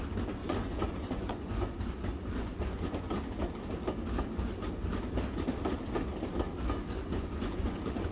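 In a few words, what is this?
steam train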